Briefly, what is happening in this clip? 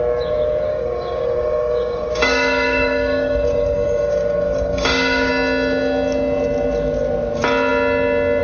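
Several outdoor tornado warning sirens held at a steady tone during a siren test.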